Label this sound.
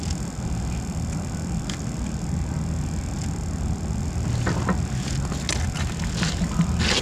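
motor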